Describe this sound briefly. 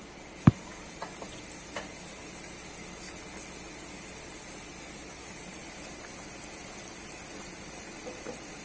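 Fish curry simmering in a pan on a gas burner, a faint steady bubbling hiss.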